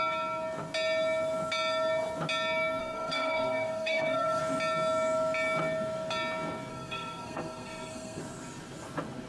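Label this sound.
steam locomotive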